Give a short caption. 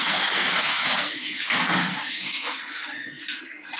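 Paper being torn and crumpled off a plastic bucket, a rough crackling rustle full of sharp rips.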